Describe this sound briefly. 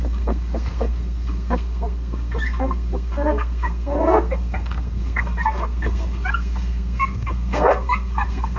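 Litter of 16-day-old Havanese puppies whimpering and squeaking in short, scattered calls, with a few louder cries.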